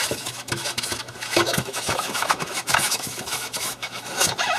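Polystyrene foam packing squeaking and scraping as a metal display-stand part is worked out of its cut-out, with uneven rubbing and small knocks and a few short squeaks near the end.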